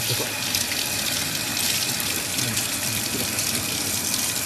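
Hot water running steadily from a swivel-spout tap into a stainless steel sink, splashing over a hand held under the stream.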